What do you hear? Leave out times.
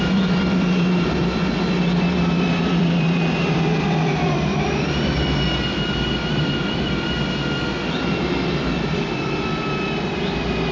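Interior sound of a MAN Lion's Classic city bus under way: its MAN E2876 CNG engine running under a loud whine from the Voith DIWA 864.3 automatic gearbox.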